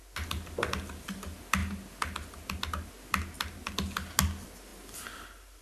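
Computer keyboard typing: a run of irregular keystrokes, each with a dull thud, that stops about four and a half seconds in.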